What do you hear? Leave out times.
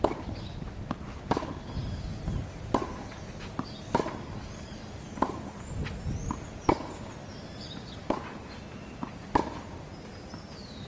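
Tennis balls being hit back and forth in a baseline rally.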